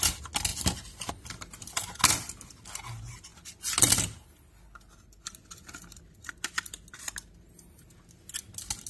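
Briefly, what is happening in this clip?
Sublimation-printed acrylic panels being handled and slotted together by hand: hard plastic clicks, taps and clacks.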